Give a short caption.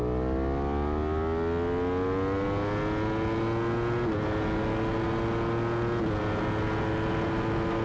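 Ducati Streetfighter V4's V4 engine under hard acceleration from third gear.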